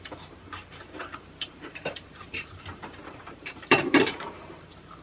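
Fingers mixing rice and scraping a metal plate during hand-eating, a string of small clicks and scrapes, with a louder cluster of sounds about four seconds in.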